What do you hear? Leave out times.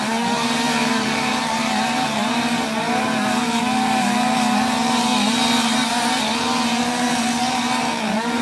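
Two-stroke chainsaw at full throttle cutting through logs, its high steady pitch dipping slightly now and then under load.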